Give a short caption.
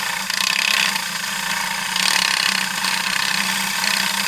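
Racing kart engines running hard, heard from a camera on the kart, with a high buzzing whine and hiss.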